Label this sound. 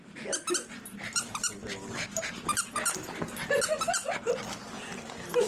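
dog toy squeaker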